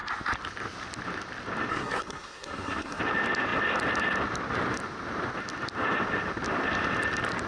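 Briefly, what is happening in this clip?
Storm at the sea's edge: gale-force wind and breaking waves washing over rocks, with rain and spray crackling against the microphone.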